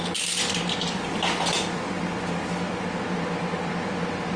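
Two short scratchy sounds about a second apart, the first the louder: a utility knife trimming a foam sticky pad. A steady low hum runs underneath.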